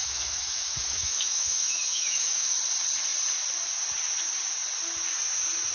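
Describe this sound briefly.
Steady, high-pitched drone of insects, unbroken, over a faint even hiss.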